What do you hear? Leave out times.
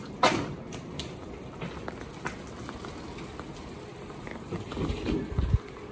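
Walking in light rain: irregular footsteps on wet pavement with scattered small ticks and a sharp click.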